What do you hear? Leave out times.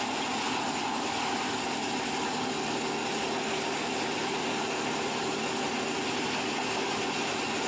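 Hydraulic grass silage baler running, its electric motor and hydraulic pump making a steady, dense mechanical noise. A few brief knocks stand out over it.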